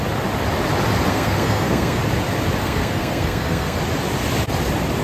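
Ocean surf breaking on a sandy beach: a steady rushing noise.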